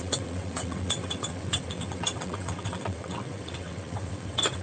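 A spoon clinking and scraping against a glass jar and a cooking pot: a string of small, irregular clinks over a steady low hum.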